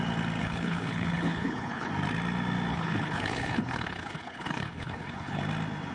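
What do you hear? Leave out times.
Mercedes-Benz Unimog truck engine running near idle, its pitch rising and falling a few times as the throttle is blipped, with a few short knocks.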